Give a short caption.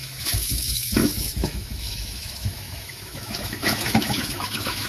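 Kitchen tap running into a stainless steel sink as brown plastic beer bottles are rinsed under it, water splashing into and off the bottles, with a few knocks as they are handled.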